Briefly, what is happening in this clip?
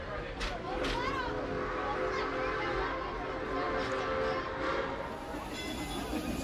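A narrow-gauge excursion train passing close by.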